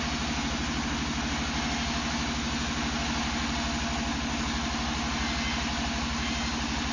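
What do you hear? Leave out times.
Band sawmill running steadily while its blade cuts lengthwise through a hard teak slab, a constant machine hum under the hiss of the cut.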